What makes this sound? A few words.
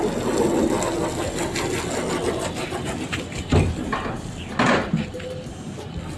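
hose spray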